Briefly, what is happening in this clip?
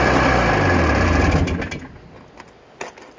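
1989 Yamaha Phazer snowmobile's two-stroke twin engine catching and running.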